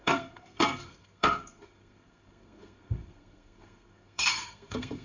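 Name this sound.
spoon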